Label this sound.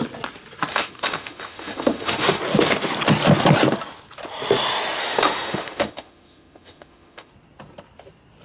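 rummaging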